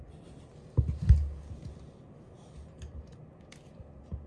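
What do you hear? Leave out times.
Shiba Inu puppy's paws and claws clicking and tapping on a wooden floor in scattered light taps as it scampers about playing.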